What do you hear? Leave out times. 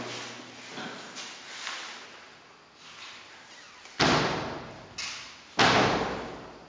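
Cupboard doors being handled.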